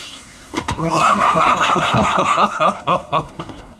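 A person laughing: a quick run of ha-ha sounds starting about a second in and lasting about two and a half seconds, with a few sharp clicks near the end.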